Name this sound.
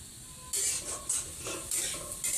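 stirring pan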